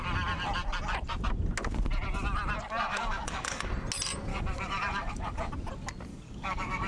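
Geese honking over and over, several calls overlapping, over a low rumble. A metal gate latch clinks about three and a half seconds in.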